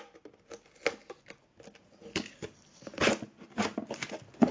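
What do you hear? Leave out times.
Adhesive tape being pulled and torn off a clear plastic display box, mixed with crackling and clicking of the plastic as it is handled. An irregular run of short rips and crinkles.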